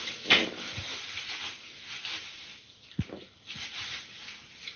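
Small Chihuahua chewing a piece of dried beef tripe, smacking noisily in irregular bites, loudest about half a second in.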